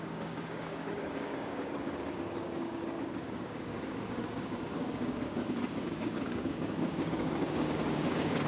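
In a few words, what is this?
race car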